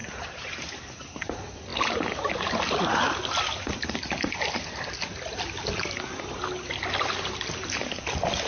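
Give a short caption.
Canoe paddle strokes in calm water: splashing and dripping.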